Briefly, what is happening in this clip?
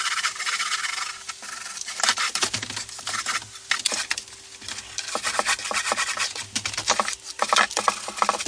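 Small paint roller rolling paint onto bare wood in repeated uneven strokes, a tacky scraping and pattering.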